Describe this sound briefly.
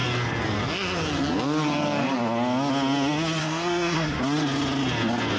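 KTM 150 SX single-cylinder two-stroke motocross engine being ridden hard, its pitch rising and falling over and over with the throttle.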